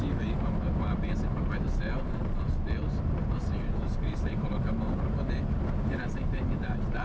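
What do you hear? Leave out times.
Mercedes-Benz Atego truck's diesel engine running steadily at cruising speed, heard from inside the cab, with tyre noise from the wet road.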